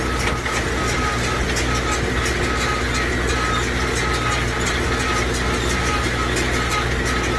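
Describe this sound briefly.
Fiat 640 tractor's diesel engine running steadily under load, driving a Galligani 4500 small square baler through the PTO shaft, with the baler's pickup and plunger clattering in a steady, regular beat.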